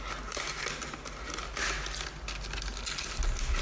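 Small cardboard box being handled and opened: scattered taps and scrapes of cardboard, with one sharp click a little under two seconds in and a brief low rumble near the end.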